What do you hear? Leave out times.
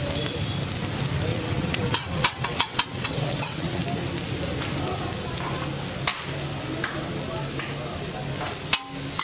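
Egg, onion and chilli frying and sizzling in oil on a large flat griddle (tawa), with the cook's metal spatula repeatedly clacking and scraping on the griddle as he chops and spreads the egg. A low steady hum runs underneath.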